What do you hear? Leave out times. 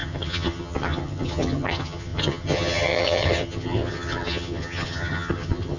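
Close-miked chewing of a mouthful of rice and curry, with many short wet mouth clicks and smacks and a few longer breathy stretches, over a steady low hum.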